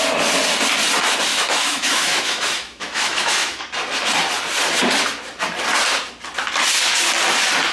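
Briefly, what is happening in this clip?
Hand sanding the wooden bed of a wagon with sandpaper.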